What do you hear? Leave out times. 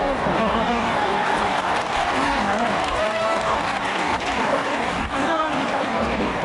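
Large stadium concert crowd cheering and calling out, many voices overlapping in a steady din.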